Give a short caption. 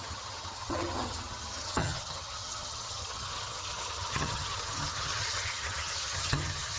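Food sizzling steadily in a frying pan on the hob.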